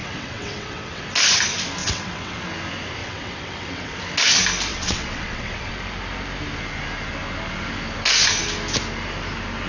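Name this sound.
air rifle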